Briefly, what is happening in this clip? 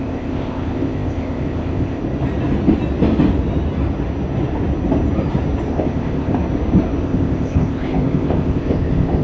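R46 subway car running along the track, heard from inside.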